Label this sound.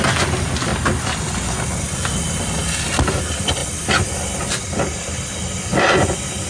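torch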